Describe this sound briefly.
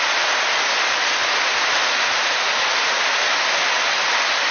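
Heavy rain falling steadily as a loud, even hiss.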